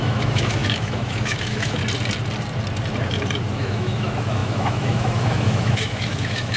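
Street ambience: a steady low hum with faint background voices and scattered light clicks and knocks.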